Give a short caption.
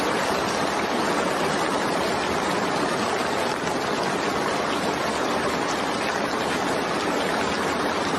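Steady rain falling.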